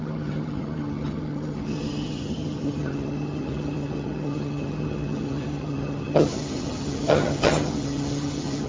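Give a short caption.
Cafe background: a steady low hum.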